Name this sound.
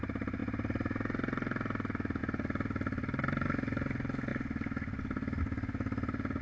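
motorcycle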